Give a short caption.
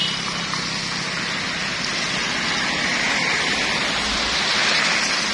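Steady hum of city road traffic with motorcycle and car engines.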